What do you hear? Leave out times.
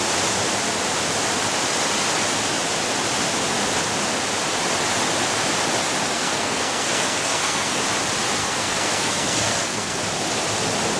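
Ocean surf breaking and washing in among beach boulders, a steady loud rush of water.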